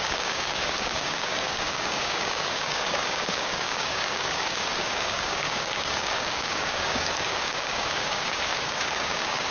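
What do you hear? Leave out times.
Steady rainfall: an even hiss of rain with scattered sharper ticks of single drops landing.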